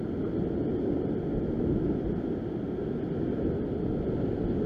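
Rough surf breaking and washing over a rock ledge, with wind buffeting the microphone: a steady low rumble with no separate events.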